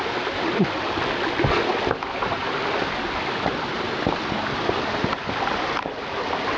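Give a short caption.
Shallow rocky creek running over rocks and spilling down a small cascade, a steady rushing splash.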